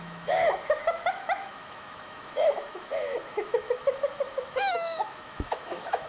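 Siberian husky whining and yowling in a string of short, wavering calls, with a higher, longer call about five seconds in.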